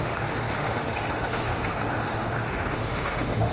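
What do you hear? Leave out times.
Thick vada curry bubbling faintly in an open clay pot.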